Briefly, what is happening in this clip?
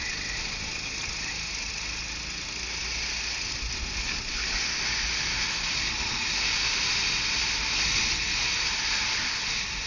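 Go-kart engine running at racing speed, heard from a camera mounted on the kart, under a steady hiss.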